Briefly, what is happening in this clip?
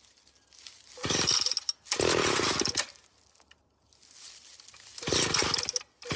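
Vintage Homelite XL-12 two-stroke chainsaw, 3.3 cubic inches, being started.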